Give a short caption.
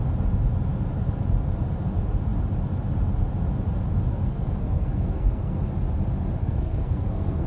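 Steady low road rumble inside the cabin of a Tesla Model S 85D electric car on the move, with no engine note. The heater fan is running on high.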